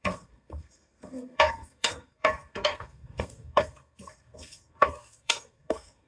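A wooden spatula scrapes and stirs across a dry frying pan, about two strokes a second, pushing dry-roasting sesame and poppy seeds around the pan.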